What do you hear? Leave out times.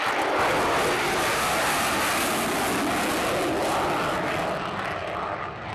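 Lockheed Martin F-35A's single Pratt & Whitney F135 turbofan at full afterburner on takeoff.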